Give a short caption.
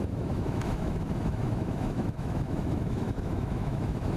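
Steady wind rush on the microphone of a motorcycle being ridden at speed, with the Honda NC750's engine and road noise underneath.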